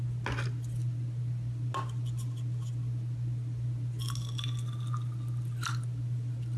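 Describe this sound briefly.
Sharp plastic clicks and taps from a syringe and small plastic vial being handled over a glass tumbler, four distinct clicks spread through.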